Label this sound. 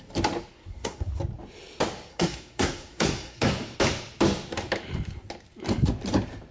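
hammer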